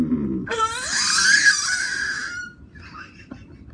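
Baby squealing happily: one loud, high-pitched squeal that rises at first and lasts about two seconds.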